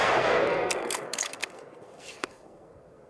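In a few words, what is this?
rifle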